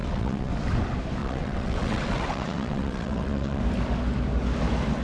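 Steady wind noise on the microphone over small waves washing onto a sandy shore.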